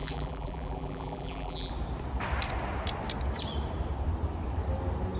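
Outdoor ambience: wind rumbling on the microphone, a couple of short bird chirps, and several light, sharp clicks.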